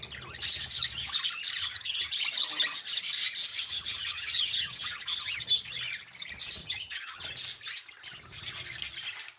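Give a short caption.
Fischer's lovebirds chattering.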